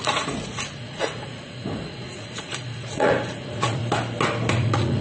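Metal spoon scooping dry seasoning out of a plastic bowl into plastic jars: scattered scrapes and light knocks, the sharpest about three seconds in and a quick run of them after. A faint low hum sits underneath in the second half.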